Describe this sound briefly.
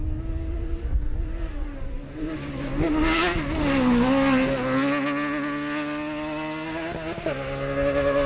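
Rally cars driven flat out one after another, their engines revving hard up through the gears and dropping back at each shift or lift as they pass.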